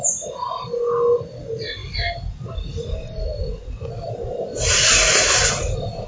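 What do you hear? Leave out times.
Garden birds chirping faintly: short high calls scattered throughout, with some lower calls underneath.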